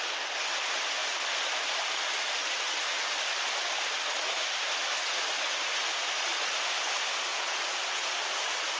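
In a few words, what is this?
creek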